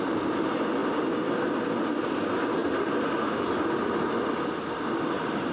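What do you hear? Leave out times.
Daegu Metro Line 2 train running at speed through a tunnel, heard from inside the car: a loud, steady rumble of the wheels on the rails.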